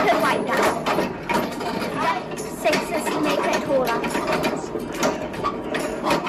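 People's voices talking throughout, over the low running of an electric pottery wheel as wet clay is shaped on it.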